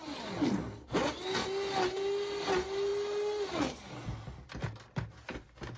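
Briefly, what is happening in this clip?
Electric hand (immersion) blender whirring as it mixes powdered colostrum replacer in a plastic bucket.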